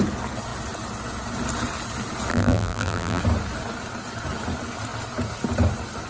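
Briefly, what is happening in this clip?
Curry simmering in a stainless steel pot.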